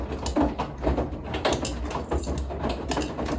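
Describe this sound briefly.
Bosch front-loading washing machine tumbling a load of laundry: irregular soft knocks and patter as clothes drop in the turning drum, over a steady low motor hum.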